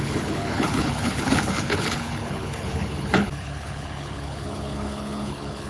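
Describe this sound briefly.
John Deere hydraulic excavator's diesel engine running steadily, with scattered sharp cracks of wood snapping as it pushes a tree over.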